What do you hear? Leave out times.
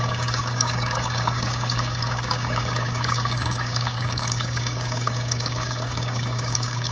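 Stream of tap water splashing into the plastic tub of a mini portable washing machine as it fills, with a steady low hum underneath.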